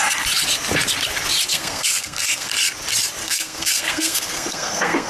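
Plastic threads of an LED bulb scraping and rubbing as it is screwed into a black plastic lamp socket, a quick run of short, irregular scrapes.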